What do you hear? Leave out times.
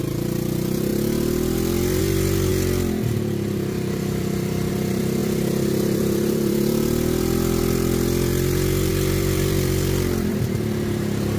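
ATV engine running as the machine is ridden, its pitch rising and falling repeatedly with the throttle.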